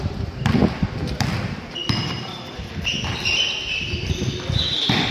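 Basketball bouncing on a hard indoor court, a series of uneven thuds, with short high squeaks of sneakers on the floor from about two seconds in as players run.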